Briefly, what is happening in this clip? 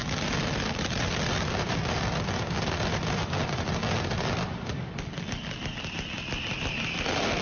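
Mascletà firecracker barrage in full fire: a continuous rapid, dense run of loud firecracker explosions.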